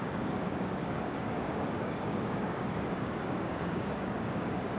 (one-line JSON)
{"title": "MetLife Building, Park Ave, New York, NY, USA - Ground floor lobby of MetLife Building", "date": "2022-04-05 23:05:00", "description": "Sounds from the spacious ground floor lobby of MetLife Building.\nRecorded at night, mostly empty, only the security guards are heard.", "latitude": "40.75", "longitude": "-73.98", "altitude": "24", "timezone": "America/New_York"}